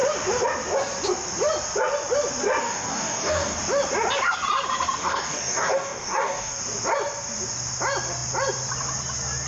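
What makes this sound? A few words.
animal calls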